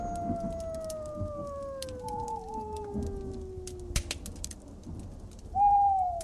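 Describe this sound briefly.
Night-time animal sounds.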